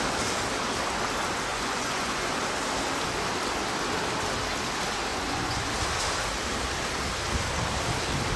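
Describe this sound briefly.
Steady outdoor background hiss with light wind rumble on the microphone; no distinct event stands out.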